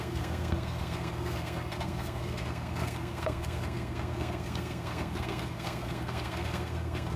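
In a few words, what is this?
wooden vase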